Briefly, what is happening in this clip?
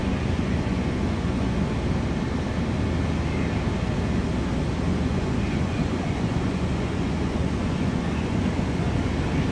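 Fire apparatus engines running in a steady, unbroken drone, with a faint high whine over it.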